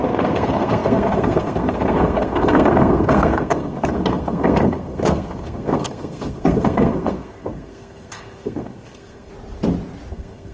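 Casters of a large four-wheeled plastic wheelie bin rumbling and rattling as it is rolled across a concrete floor, then a run of knocks and clacks as the bin is stopped and handled.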